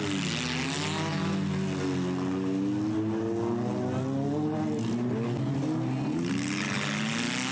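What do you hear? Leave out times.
Engines of several demolition derby cars revving and running hard, overlapping, their pitch repeatedly rising and falling as they accelerate and back off.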